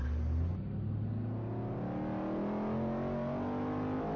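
Race car engine accelerating hard from a standing start, its pitch climbing steadily for several seconds, then dropping briefly and rising again near the end like a gear change.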